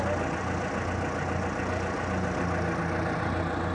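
Cat forklift engine idling steadily with a low, even hum.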